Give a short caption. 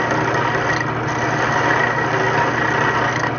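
Drill press motor running steadily, spinning a wooden disc while a bar of metal polishing compound is rubbed against its edge to load it. A steady low hum with a thin, even high whine over it.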